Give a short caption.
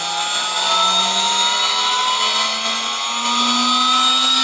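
1.5 kW CNC router spindle motor, driven by a variable-frequency drive, speeding up.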